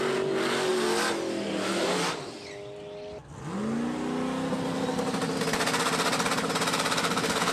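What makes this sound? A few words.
car engine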